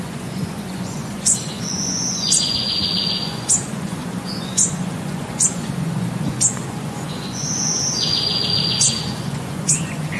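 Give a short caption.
Birdsong: sharp high chirps and short buzzy trills.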